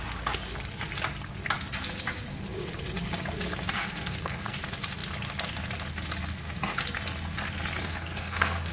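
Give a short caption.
Two beaten eggs sizzling steadily in hot oil in a metal frying pan. A metal spoon scrapes and taps against the pan again and again as the eggs are broken up and stirred into scrambled egg.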